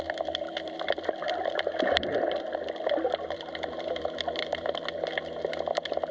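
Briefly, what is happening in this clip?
Underwater recording at the seabed: a dense, irregular crackle of small clicks over a steady low hum.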